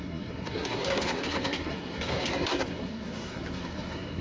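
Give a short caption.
Singer electric sewing machine stitching upholstery fabric in four short runs.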